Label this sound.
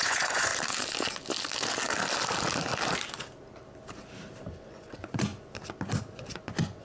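card pack wrapper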